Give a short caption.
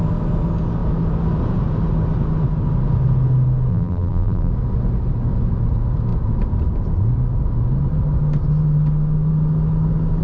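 The 1978 Alpina B7 Turbo's turbocharged straight-six accelerating up through the gears.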